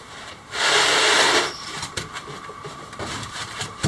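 A large plastic-cased lithium battery scraping for about a second as it is slid into place in a compartment, with a few light knocks as it is handled.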